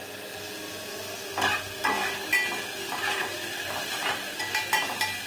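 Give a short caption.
Onion and ginger-garlic paste sizzling in hot oil in an aluminium pot over a raised flame.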